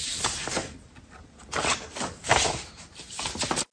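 Folded paper pages rustling and sliding as they are handled and stacked, in a few soft shuffles, before the sound cuts off abruptly near the end.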